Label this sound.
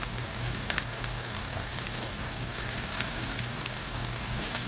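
frying pan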